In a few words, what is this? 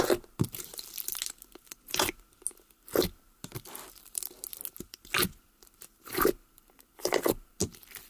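slime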